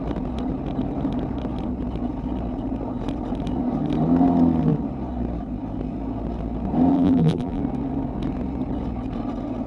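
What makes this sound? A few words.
vehicle engine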